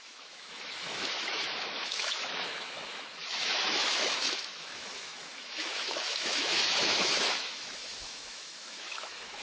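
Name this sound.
waves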